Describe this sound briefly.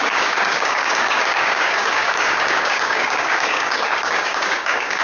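Audience applauding.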